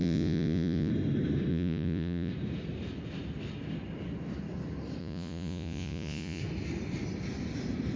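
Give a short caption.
Freight cars of a long manifest train rolling past.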